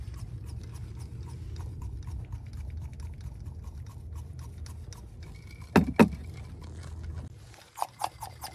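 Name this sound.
vacuum pump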